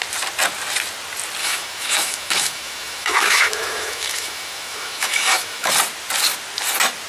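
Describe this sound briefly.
Small trowel scraping up and pressing wet hemp-lime mix into a hemp-block wall: faint, irregular short scrapes and dabs.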